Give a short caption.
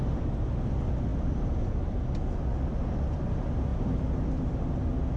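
Cab noise of a Renault Trucks T-range semi-truck cruising on a motorway: a steady low diesel engine drone mixed with tyre and road noise.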